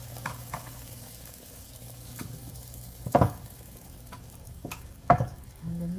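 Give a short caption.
Fry bake dough frying in hot oil in a steel pan, sizzling steadily.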